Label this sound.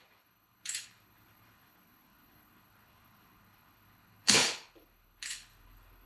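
air pistol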